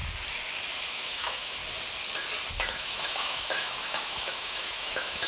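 Minced garlic and onion with chili sauce and ketchup sizzling in hot oil in a stainless steel wok, being fried until fragrant, while a metal spatula stirs and scrapes, with scattered light clicks of the spatula on the pan.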